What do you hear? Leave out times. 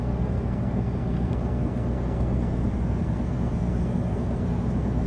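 Steady drone of a semi-truck's diesel engine and tyre-road noise heard inside the cab while cruising.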